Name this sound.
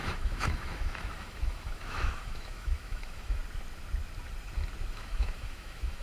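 water splashing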